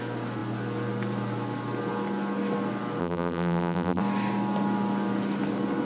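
Steady electrical hum, faint and even, with a couple of soft scuffs partway through.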